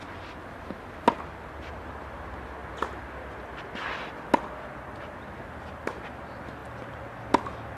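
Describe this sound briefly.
Tennis rally.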